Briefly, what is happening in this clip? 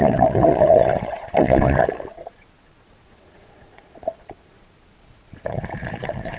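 Muffled underwater water noise picked up through a diving camera's housing: gurgling and rushing water in irregular surges.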